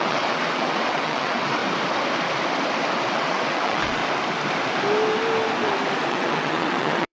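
Shallow rocky creek running over stones: a steady rush of water. It starts abruptly just after a brief silent break and cuts off abruptly near the end.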